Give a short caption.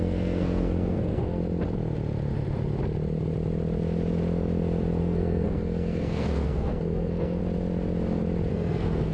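Yamaha Mio Soul scooter's single-cylinder four-stroke engine, fitted with a 58 mm piston and stock valves, running under way.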